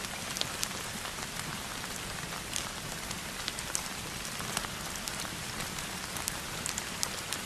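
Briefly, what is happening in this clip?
Steady rain blended with a crackling fireplace: an even hiss of rain with scattered sharp crackles and pops at irregular intervals.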